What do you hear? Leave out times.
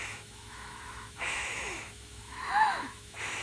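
A young child blowing out in short, breathy puffs, about eight of them.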